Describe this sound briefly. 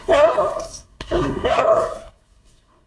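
Dog barking loudly and repeatedly.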